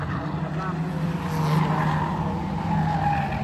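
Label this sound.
race cars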